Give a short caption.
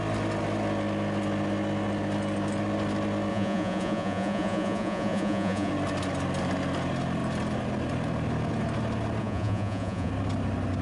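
Side-by-side UTV engine running under way at a steady pitch.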